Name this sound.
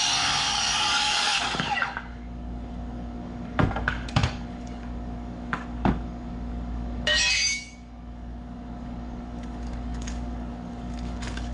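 circular saw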